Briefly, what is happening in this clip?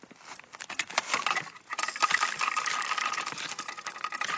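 Crinkling, rustling handling noise with many small clicks, like plastic being crumpled and torn.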